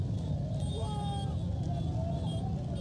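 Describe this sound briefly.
Many motorcycle engines running together in a packed street procession, a continuous low rumble.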